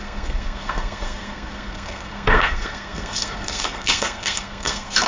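A deck of tarot cards being handled and shuffled by hand: scattered sharp clicks, taps and rustles of the cards, the loudest about halfway through and a quick flurry near the end.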